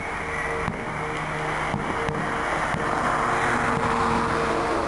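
Fireworks shells bursting: four sharp cracks in the first three seconds, heard over a steady background rush and hum.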